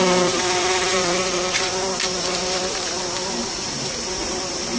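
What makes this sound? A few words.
bumblebee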